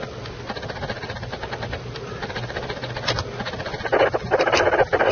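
A cat chewing and licking at a piece of food, a fast run of small wet clicks. About four seconds in, a louder rushing noise comes and goes in short stretches.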